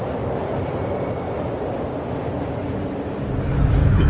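Steady outdoor ambience: a noisy hiss and rumble with no distinct events. A deep rumble swells in the last half second.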